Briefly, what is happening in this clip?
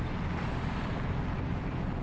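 Bus heard from inside while driving: the engine runs under steady road and tyre noise, with swells of passing traffic.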